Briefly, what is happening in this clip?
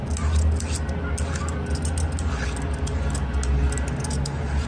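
A metal hand peeler scraping strips of skin off a long green zucchetta squash: a run of short, irregular scraping strokes over a steady low rumble.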